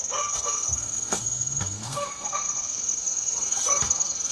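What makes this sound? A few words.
insect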